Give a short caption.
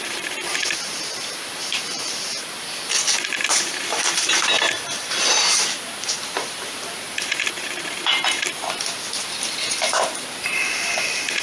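A piston ring compressor and an aluminium cylinder jug clinking and clicking against each other as the jug is worked down over the piston of a Polaris 500 engine. The clicks come in short, scattered clusters.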